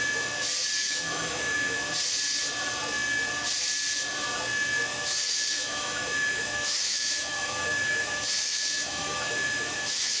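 Spindle of a C.R. Onsrud F74HD15 5-axis CNC router running with a steady high whine while a small cutter machines a ball inside a cube, with a hiss swelling about every one and a half seconds as the tool sweeps through the block.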